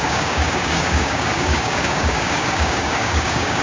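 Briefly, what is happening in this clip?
A cleaver chopping chayote and yardlong beans on a plastic cutting board, with many quick, irregular low thuds, over a steady rushing noise.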